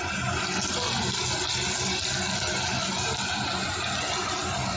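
Medu vada batter frying in hot oil in an aluminium pot, the oil sizzling steadily; the sizzle picks up about half a second in as the vada goes in.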